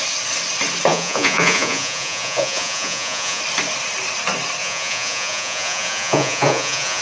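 Wooden spatula scraping and knocking against a non-stick wok as chicken pieces are stirred, in irregular strokes over a steady frying hiss.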